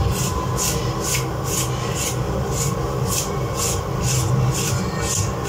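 Spatula scraping and stirring thick homemade chicken-stock paste in a stainless-steel Thermomix bowl: soft, repeated scraping strokes, about two or three a second.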